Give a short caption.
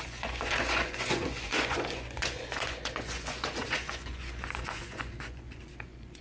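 A paper instruction leaflet being handled and unfolded.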